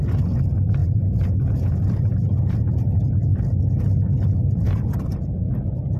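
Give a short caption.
Engine and road noise of a moving vehicle heard from inside the cabin: a steady low drone.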